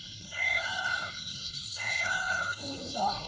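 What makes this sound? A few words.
birds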